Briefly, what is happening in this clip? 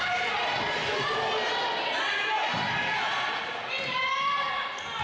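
A basketball being dribbled and bounced on a wooden gym floor, with short repeated thumps, under steady shouting and calling from players and spectators in a large, echoing gym.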